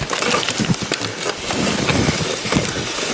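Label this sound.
footsteps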